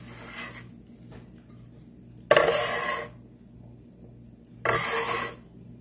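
A metal bench scraper scraped across a floured wooden board twice, each stroke starting suddenly and lasting under a second, as it scoops up cut gnocchi.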